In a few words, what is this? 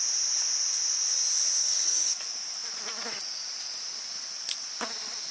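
insects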